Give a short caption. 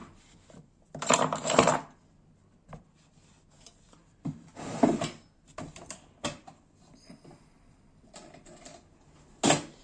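Metal hand tools, a wire crimping tool and a pair of pliers, handled and knocked against each other and the bench: a run of sharp metallic clicks and clatters.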